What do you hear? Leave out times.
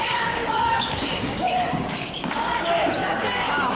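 Basketball bouncing on a hardwood gym court during a game, with spectators' voices around it in a large echoing gym.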